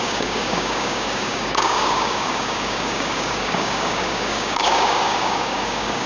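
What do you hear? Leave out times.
Tennis rally.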